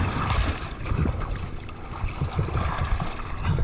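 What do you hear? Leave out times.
Trash pump engine running steadily while water gushes from its discharge hose and splashes.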